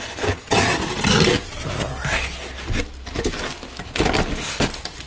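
Cardboard comic-book mailer being pulled open and handled by hand: a sharp click at the start, then a run of short scrapes and rustles of cardboard, the loudest about one and a half seconds in.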